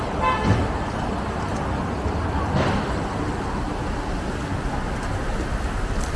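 City street ambience: a steady low rumble of passing traffic, with a brief pitched sound under half a second in and a short sharper noise about two and a half seconds in.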